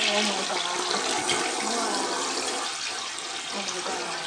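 Toilet flushing: water rushing and swirling down the bowl, loudest as it starts and easing off slowly.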